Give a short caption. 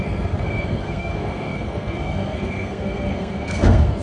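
Stationary NSW TrainLink H-set (OSCAR) electric train idling at the platform: a steady low hum and rumble with a faint steady whine.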